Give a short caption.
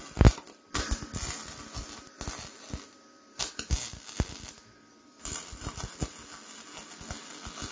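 Arc welding on steel plate.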